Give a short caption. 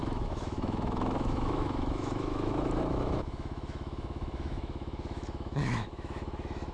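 Kawasaki KLR250 single-cylinder four-stroke engine, ridden off-road, revving up and down.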